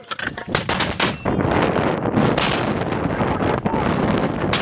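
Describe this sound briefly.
M252 81mm mortars firing.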